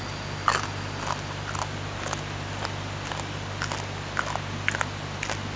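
Fresh green vegetable stems snapped and torn by hand, about a dozen short crisp snaps, over the steady rush of a small waterfall.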